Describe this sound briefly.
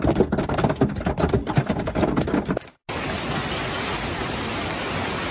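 Hail and rain falling in a steady hiss.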